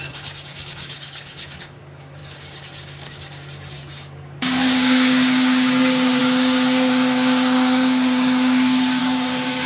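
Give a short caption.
A router table chamfering the edges of a walnut and purpleheart cutting board, cutting in passes with short breaks between.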